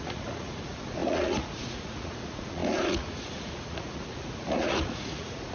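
Pen drawn along a plastic ruler on notebook paper, ruling lines: three short scratches of about half a second each, spaced roughly one and a half to two seconds apart.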